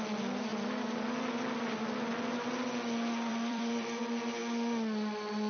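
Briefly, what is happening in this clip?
Electric motors and propellers of a V-tail FPV multirotor, recorded from the craft's own onboard camera. A loud, steady buzzing drone that dips and rises in pitch as the throttle changes.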